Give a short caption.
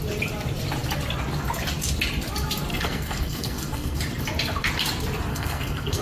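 Water leaking through the ceiling, dripping and splashing into plastic buckets and bins on a wet floor, in many irregular drops. The leak is a sign of storm damage to the building.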